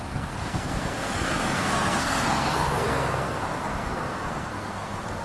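Fighter jet flying over: a rushing roar that swells to its loudest two to three seconds in, drops in pitch as it passes, and fades.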